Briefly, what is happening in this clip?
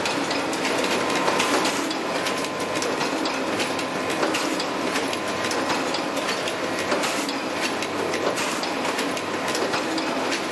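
Boleto automatic sea bream gutting machine running: a steady, dense mechanical clatter of many quick clicks and knocks, with a thin steady whine underneath.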